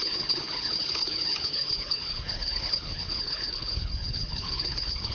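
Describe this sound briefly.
Fishing reel being cranked to bring in a hooked fish.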